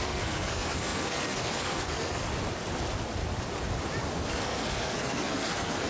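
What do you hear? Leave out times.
Ocean surf breaking and washing around a person standing in the water, with wind on the microphone.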